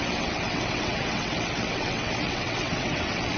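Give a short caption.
Rushing white-water river rapids, a steady loud rush of water.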